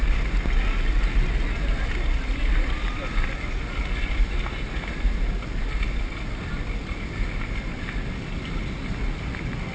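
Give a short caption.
Steady low rumble and wind noise on a head-mounted camera's microphone as a bicycle rolls over cobblestones.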